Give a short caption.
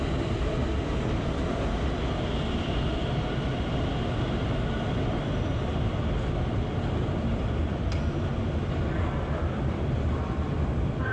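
Underground metro station ambience.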